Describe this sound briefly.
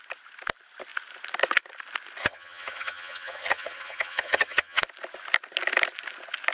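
Muffled water noise and many small clicks picked up by an underwater camera in a stream.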